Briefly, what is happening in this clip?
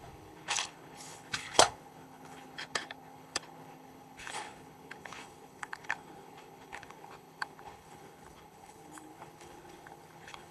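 A lop-eared dwarf rabbit moving about and eating. Irregular soft clicks, scratches and rustles come from its claws on a cloth-covered table and from food pellets in its bowl.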